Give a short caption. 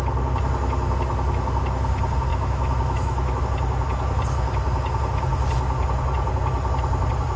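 Semi-truck's diesel engine running steadily, heard from inside the cab as a continuous low drone.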